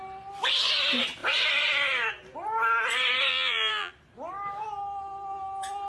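A domestic cat yowling in a run of drawn-out, wavering calls, harsh at first, with the last call long and steady. It is a defensive threat yowl from a cat standing with its back arched and its tail puffed.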